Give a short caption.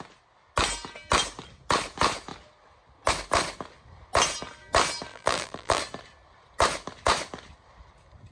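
Pistol shots fired rapidly, mostly in quick pairs and short strings.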